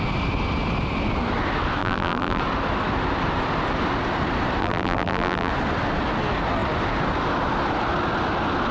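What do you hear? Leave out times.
Steady wind rushing over the microphone of a pole-mounted camera in flight under a tandem paraglider.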